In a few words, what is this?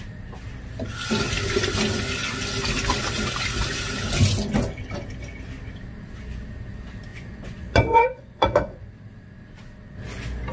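kitchen tap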